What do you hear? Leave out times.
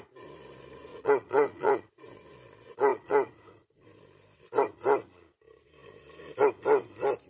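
Tibetan Mastiff barking angrily in a long series of deep barks, many coming two or three in quick succession.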